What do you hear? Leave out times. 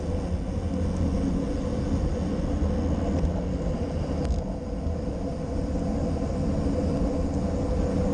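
Steady low rumble of wind buffeting a handlebar-mounted GoPro Session and road-bike tyres on asphalt during a fast descent.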